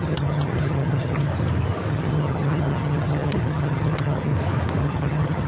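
Wood campfire burning: a steady low rush with sharp crackles and pops about every half second, the loudest a little past halfway. A couple of faint short high chirps come near the middle.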